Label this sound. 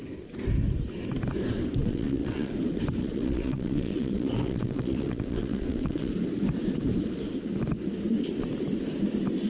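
mountain bike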